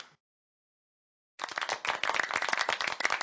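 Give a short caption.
Applause: many hands clapping.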